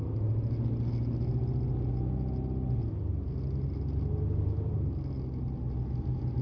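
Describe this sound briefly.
Cummins ISL9 diesel engine of a New Flyer Xcelsior XD40 city bus idling.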